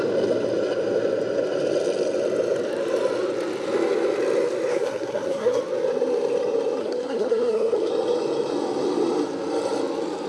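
Radio-controlled model tanks driving, a steady whir of drive gearing with the tracks rattling and scraping.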